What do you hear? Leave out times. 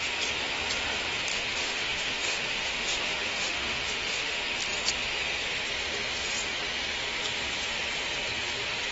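Small pieces of old book paper handled and torn by fingers: faint, scattered soft crackles and ticks over a steady low hiss.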